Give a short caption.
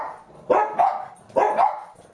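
A pug barking over and over, sharp barks coming in quick runs of two to four with short pauses between runs.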